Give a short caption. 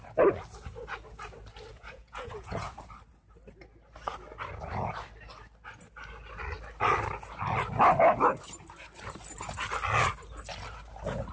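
Huskies wrestling, barking in repeated loud bursts with panting between them.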